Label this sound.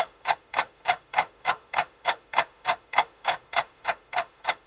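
ticking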